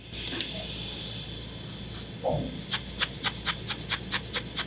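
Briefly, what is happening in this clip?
Record-cutting lathe at work.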